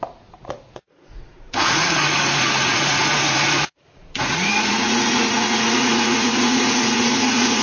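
Electric mixer grinder with a small steel chutney jar grinding roasted peanuts, green chillies, ginger and garlic. A few clicks come first. The motor then runs for about two seconds, stops briefly, and starts again at a higher pitch for about four and a half seconds, winding down near the end.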